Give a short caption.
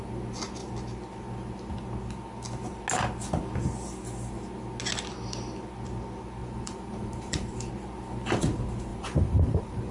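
Small metal tools clicking and tapping against a Mul-T-Lock MT5+ lock cylinder as it is taken apart. The clicks are sparse and sharp.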